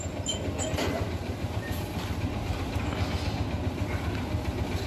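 A steady, low, pulsing engine-like rumble, with a few light clicks in the first second.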